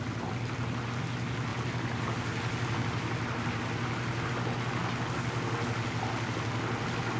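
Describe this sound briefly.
Battered tempura frying in a commercial deep fryer: hot oil sizzling and crackling hard and steadily, over a steady low hum.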